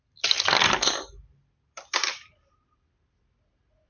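Small acrylic standee pieces handled and clattering onto a desk, a rattling rustle lasting about a second. About two seconds in there are two sharp clicks close together as a piece is set down.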